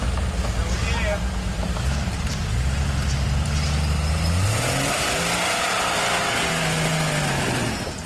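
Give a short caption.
Jeep Wrangler YJ engine working in low gear as it crawls down into and through a dirt hole.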